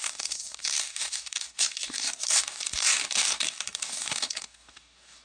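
A baseball card pack wrapper being torn open and crinkled by hand: a dense run of crinkling and tearing that stops about a second before the end.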